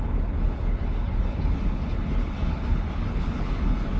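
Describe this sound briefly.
Pt47 steam locomotive and its coaches rolling slowly past, a steady rumble with irregular clanks from the wheels and running gear.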